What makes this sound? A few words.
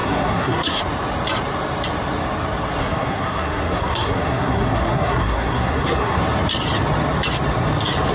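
food stall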